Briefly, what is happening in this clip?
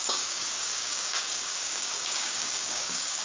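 Beef tripe frying with onions and spices in its own fat, a steady sizzle with scattered pops and crackles.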